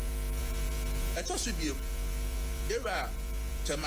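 Loud, steady electrical mains hum on the broadcast audio, a deep drone with a ladder of steady overtones above it. Two brief bits of a voice break through, about one and a half and three seconds in.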